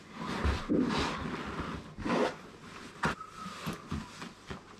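Canvas swag being rolled up and strapped: repeated rustling and scraping of heavy canvas, with a sharp click about three seconds in.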